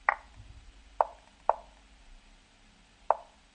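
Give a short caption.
Lichess online chess move sounds.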